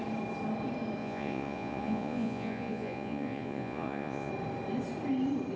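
Shinkansen bullet train rolling along a station platform: a steady rumble of wheels on rail with a thin electric whine held over it.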